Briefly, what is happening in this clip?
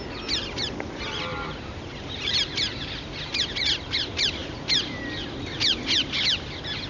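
Outdoor dawn ambience.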